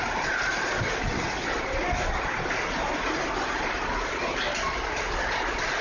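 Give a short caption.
Heavy rain falling in a storm, a steady loud hiss.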